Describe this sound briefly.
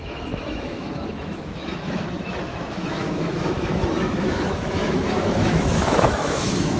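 Jet ski running under way, its engine drone mixed with splashing water and wind buffeting the microphone, growing gradually louder.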